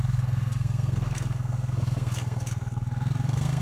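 A four-wheeler (ATV) engine running steadily, with a slight rise in level near the end and a few light rattles and clatters, typical of a machine hauling a load of building materials.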